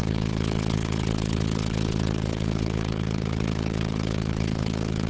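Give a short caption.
Four Ascendant Audio SMD 18-inch subwoofers playing a 25 Hz tone at about 500 watts RMS each.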